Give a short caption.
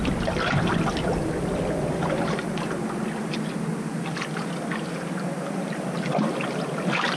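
Shallow bay water splashing and sloshing as a wading angler lowers a redfish into the water to release it: several short splashes over steady lapping water.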